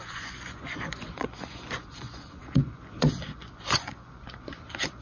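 Paper and card being handled and pressed down on a craft table: faint rustling with a few sharp clicks and taps, the loudest a little past halfway through.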